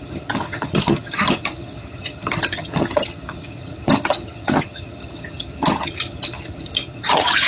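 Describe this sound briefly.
Wet raw chicken wings being picked out of a tray of water and dropped into a bowl: scattered drips, small splashes and soft squishes.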